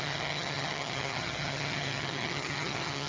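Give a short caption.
ATR 72-500 turboprop engines running at idle with propellers turning while the airliner is pushed back by a tug.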